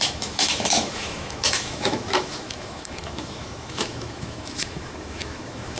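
A run of light, irregular clicks and taps, bunched closely about half a second to a second in, then sparser single ticks.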